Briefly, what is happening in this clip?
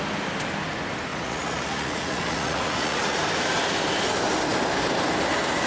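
Street traffic noise: the sound of passing vehicles swells.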